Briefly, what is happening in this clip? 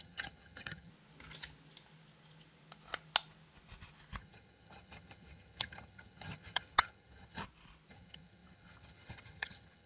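Pressed eyeshadow being scraped and crumbled out of a plastic makeup compact with a plastic spatula: scattered sharp clicks and crunches.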